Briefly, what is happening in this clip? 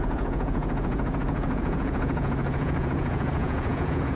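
Robinson R44 Clipper II helicopter heard from inside the cabin: a steady, loud drone of the main rotor and six-cylinder piston engine as it comes in low to land on a sandbank.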